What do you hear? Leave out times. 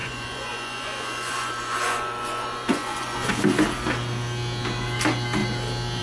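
Corded electric hair clippers running with a steady buzz as they are moved over a young child's hair.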